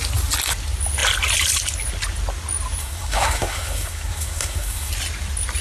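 Intermittent rustling of grass and leaves with a few brief handling noises, over a steady low rumble; faint, short high-pitched chirps repeat in the background.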